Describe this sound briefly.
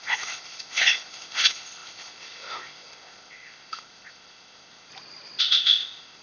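Insects droning steadily at a high pitch.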